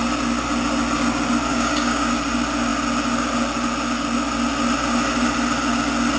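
Four Whisper 10-30i internal aquarium filters running: a steady motor hum with the rush of water churning at the surface.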